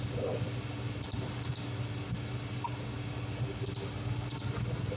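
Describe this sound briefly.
Computer mouse clicking: about eighteen short, sharp clicks at an irregular pace, many in quick pairs.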